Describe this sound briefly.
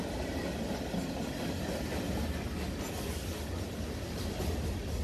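A freight train's cars rolling past close by, steel wheels clacking over the rail joints in a steady rumble.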